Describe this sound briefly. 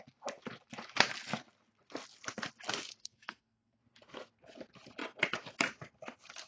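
Trading-card packaging being handled and opened: bursts of crinkling, rustling and tearing wrappers.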